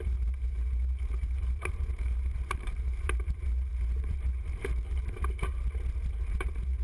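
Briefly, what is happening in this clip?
Steady low rumble of wind and vibration on a handlebar-mounted camera as a cyclocross bike rides over rough grass and dirt, with many small knocks and rattles from the bumps.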